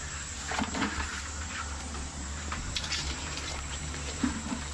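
Crab broth sloshing in a large aluminium stockpot as a crab is pushed down with metal tongs, with a few short clinks. A propane burner runs underneath with a steady low rumble.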